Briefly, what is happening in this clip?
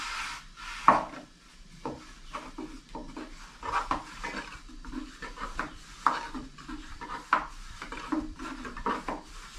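Long, thin wooden rolling pin rolling out flatbread dough on a round wooden board, with irregular wooden knocks and rubbing as it clacks against the board.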